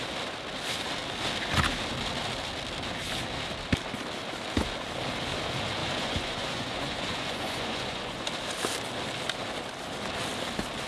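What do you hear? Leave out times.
Heavy rain drumming steadily on the car's roof and body, heard from inside the cabin, with a few scattered sharp knocks and taps.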